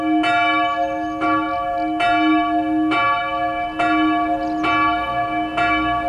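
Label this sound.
church bell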